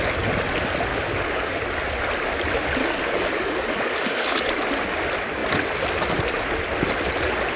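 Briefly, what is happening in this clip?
River water rushing steadily over stones.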